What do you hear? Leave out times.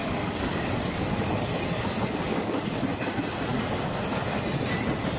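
Double-stack intermodal freight cars rolling past at speed: a steady loud rumble with the clickety-clack of wheels over the rails, and faint high squealing from the wheels coming and going.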